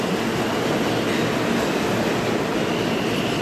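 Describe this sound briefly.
Stainless-steel New York City subway train running alongside the platform: a steady loud rumble of steel wheels on rail.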